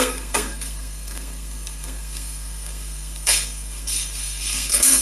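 Handling clatter of plastic parts over a steady low hum: two light clicks near the start as the purge tank is refitted in the 3D printer, a sharper knock about three and a half seconds in, and rustling that builds to the loudest knock around five seconds in.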